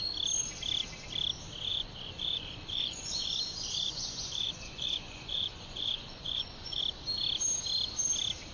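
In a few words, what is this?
insect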